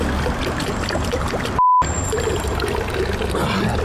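Thin stream of water running from a stone street fountain's spout as a man drinks from it. About halfway through, all sound drops out for a moment and a short, pure, high beep sounds.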